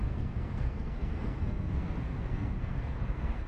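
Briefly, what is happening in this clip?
Jet airliner engine noise with wind buffeting the microphone.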